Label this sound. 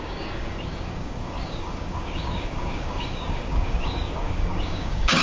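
car engine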